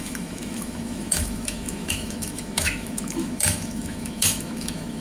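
Light, scattered clicks and knocks from a glass bowl being handled as raw chicken is mixed by hand with yogurt, about six in all, the sharpest two a little past the middle, over a low steady hum.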